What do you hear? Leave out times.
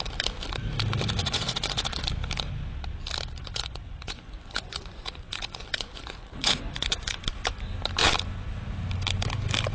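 Thin plastic snack wrapper crinkling, crackling and tearing as a black sesame chikki bar is unwrapped by hand.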